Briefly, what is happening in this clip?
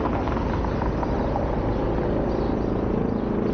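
City street traffic: a steady rumble of vehicles idling and passing at an intersection.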